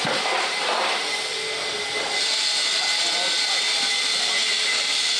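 Busy-hall chatter with scattered knocks, then about halfway through a steady high hiss sets in: an angle grinder grinding the end of a steel pipe.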